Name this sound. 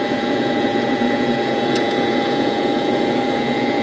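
fan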